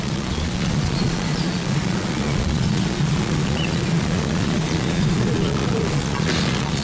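Outdoor ambience: a few faint, short bird chirps over a steady low rumble.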